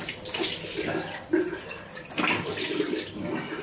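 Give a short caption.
Water splashing in a bathroom basin as he rinses shaving lather off his face with his hands, in irregular scoops and splashes.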